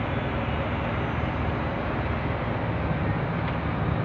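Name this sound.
machinery engine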